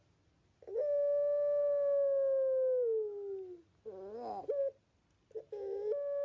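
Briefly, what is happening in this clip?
Caged puter pelung dove (Barbary dove, Streptopelia risoria) cooing.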